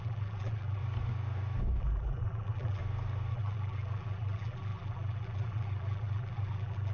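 Steady low buzzing hum of the recording's background, with a few faint clicks and a brief low thump about one and a half seconds in.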